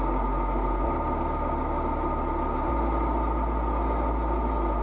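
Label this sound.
lathe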